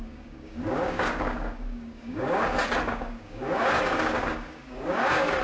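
Lamborghini Huracán's naturally aspirated V10 revved repeatedly in neutral. There are about four quick blips, each climbing steeply in pitch towards 7,000 rpm and falling back to a low idle.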